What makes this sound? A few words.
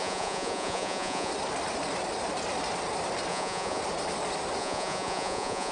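passenger train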